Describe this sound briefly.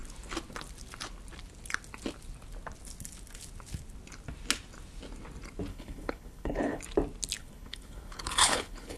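Crisp batter of BBQ Golden Olive fried chicken crunching close to the microphone as the pieces are torn apart by hand and chewed.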